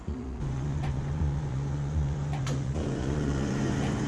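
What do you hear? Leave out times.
Chainsaw engine running and cutting through the top of a cypress trunk.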